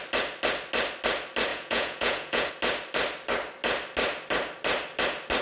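Steel hammer striking a punch in a steady run of sharp metallic blows, about three a second. The punch is driving through a drilled-out fastener head, which is folding up and collapsing.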